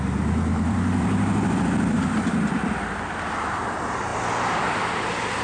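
Spyker C8 Spyder's V8 engine pulling away at low revs, its low note rising a little before fading as the car moves off. A broad hiss of road and traffic noise swells near the end.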